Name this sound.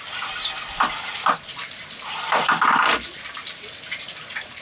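cordless drill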